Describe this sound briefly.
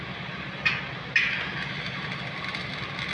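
Stick-welding arc struck on a steel frame.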